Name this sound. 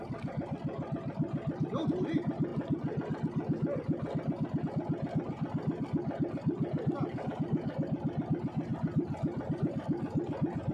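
boat engine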